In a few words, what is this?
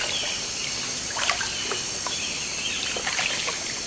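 water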